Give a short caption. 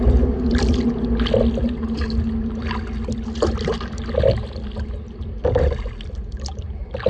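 Kayak paddle strokes: the blades dipping in calm water.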